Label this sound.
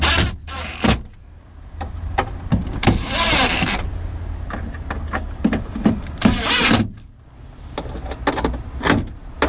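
cordless drill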